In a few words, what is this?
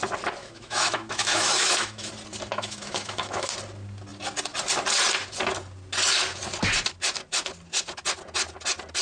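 knife cutting paper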